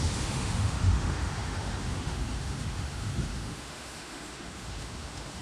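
Thunder rumbling and dying away about three and a half seconds in, over steady rain.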